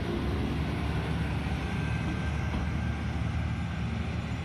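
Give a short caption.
Isumi 350 diesel railcar pulling away.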